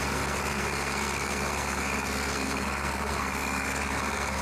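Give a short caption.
Tractor diesel engine running steadily under load while pulling a plough.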